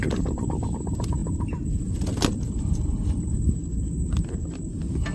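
Wind rumbling on the microphone, with light irregular clicks and ticks from the fishing line and reel as a hooked mullet is reeled in. One click about two and a half seconds in is sharper than the rest.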